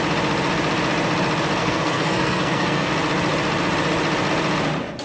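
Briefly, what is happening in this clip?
Multi-needle industrial embroidery machine running steadily as it stitches.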